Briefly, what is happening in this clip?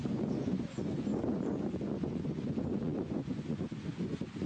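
Gusting wind buffeting the microphone.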